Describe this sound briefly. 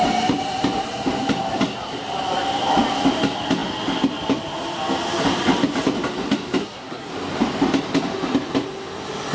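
A train running on jointed track, its wheels clacking over the rail joints in quick clusters.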